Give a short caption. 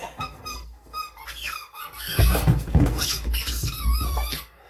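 A dog chewing a squeaky toy, setting off rapid, irregular high squeaks over and over.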